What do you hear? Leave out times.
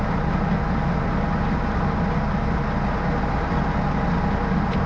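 Semi-truck tractor's diesel engine idling steadily, heard close by from the catwalk behind the cab.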